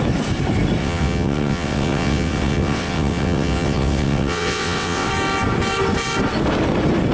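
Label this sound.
train horn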